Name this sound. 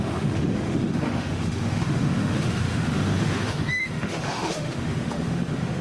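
traffic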